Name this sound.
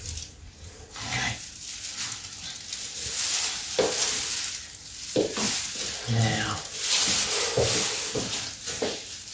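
robotic arm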